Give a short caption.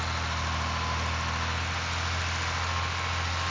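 John Deere 4010 tractor's six-cylinder engine running steadily under load while pulling a chisel plow through the soil, a low drone that slowly grows louder as the tractor approaches.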